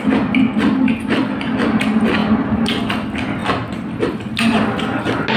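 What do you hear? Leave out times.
Close-miked eating sounds: chewing and lip smacks, a run of small wet clicks, of people eating a giant fried egg omelette with instant noodles.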